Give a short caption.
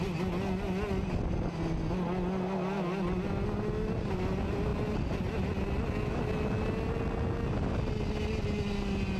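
Racing kart engine heard from the driver's seat, its revs rising on the straights and dropping into the corners.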